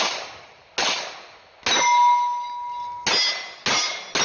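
Pistol-caliber carbine firing six shots at steel plates, the hit plates ringing after the shots, one ring lasting over a second. The first shots come about a second apart, the last three faster, about half a second apart.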